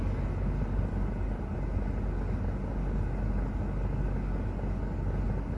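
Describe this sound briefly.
Steady low rumble and hum inside a car's cabin while it sits stationary in traffic: the engine idling with the air-conditioning fan running.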